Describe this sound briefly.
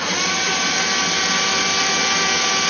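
Small cordless drill with a 1/16-inch bit drilling a pilot hole for a small screw, in two runs.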